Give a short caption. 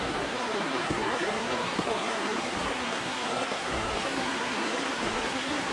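Steady rush of a shallow mountain creek running over rocks and small cascades.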